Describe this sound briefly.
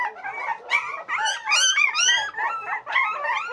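Young puppy crying: a rapid string of short, high yelps and whimpers.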